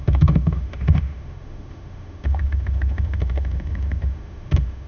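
Typing on a computer keyboard: a quick run of keystrokes in the first second, then scattered single key taps, with a low hum under the middle of the stretch.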